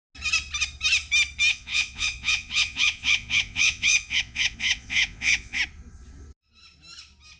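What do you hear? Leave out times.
Downy peregrine falcon chick calling harshly while being handled for banding.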